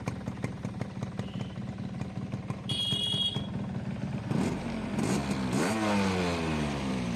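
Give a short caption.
Yamaha RX115's two-stroke single-cylinder engine idling with a rapid, steady beat.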